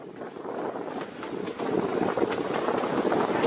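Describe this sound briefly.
Narrow-gauge train coach running along the track, heard at an open window: a steady rush of wheel and track noise with scattered clicks, and wind buffeting the microphone.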